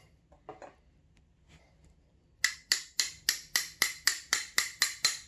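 Ratchet wrench worked rapidly back and forth, about eleven quick ratcheting strokes at roughly four a second, running down a 12 mm bolt on a dirt bike's brake caliper. A faint knock of handled parts comes just before.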